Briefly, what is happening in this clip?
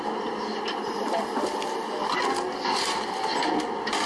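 Wood cracking and splintering in a run of sharp cracks, with a steady machine whine coming in and dropping out in stretches.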